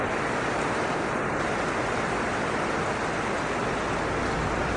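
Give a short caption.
Heavy typhoon rain pouring steadily onto paved road and pavement: a dense, even hiss that stays at the same level throughout.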